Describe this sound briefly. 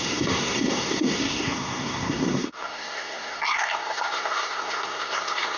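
Water poured from a glass measuring cup into an empty plastic 2-liter bottle, a steady rushing, splashing pour.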